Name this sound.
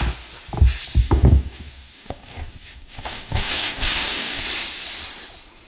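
tire cutting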